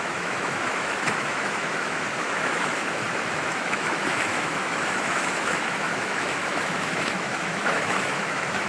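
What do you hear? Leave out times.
Shallow rocky stream rushing and splashing over boulders in a steady rush of water that gradually grows a little quieter.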